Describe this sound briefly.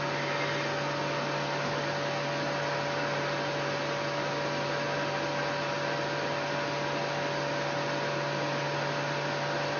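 Steady electrical hum with a couple of faint, even higher tones over a light hiss, unchanging throughout; no distinct handling sounds stand out.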